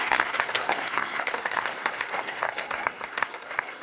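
Audience applauding, a dense patter of many hands clapping that gradually dies down over the few seconds.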